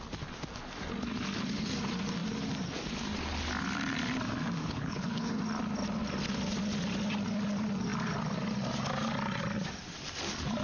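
American bison bulls bellowing in the summer rut: long, low calls that run almost without a break, with a short pause near the end.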